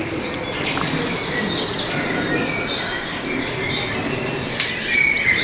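Small songbirds singing, with quick high chirps and trills and a rapid run of notes about two and a half seconds in, over a steady low background noise.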